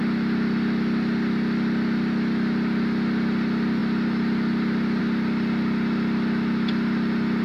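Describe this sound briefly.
Tank engine idling close by with a steady drone.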